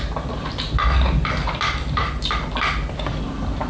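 A person blowing on and slurping hot instant noodle soup from a wooden ladle, in a string of short slurps and puffs about every half second.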